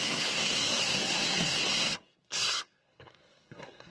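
Power drill boring a 16 mm spade bit into a pine rail: one long run of nearly three seconds with a slightly wavering motor whine, then a short burst of under half a second.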